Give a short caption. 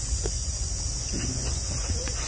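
Steady high-pitched drone of insects in the forest.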